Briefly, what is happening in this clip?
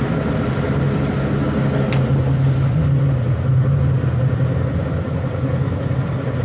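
Outboard motors on a center-console boat running at low maneuvering speed.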